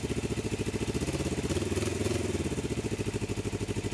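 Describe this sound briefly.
1981 Suzuki GS450L's air-cooled parallel-twin engine running on its first start after about ten years unused, with a steady, rapid beat.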